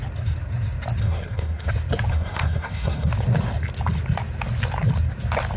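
A dog nosing at a plastic treat puzzle toy, pushing its sliding lids about, with many quick, irregular plastic clicks and clacks.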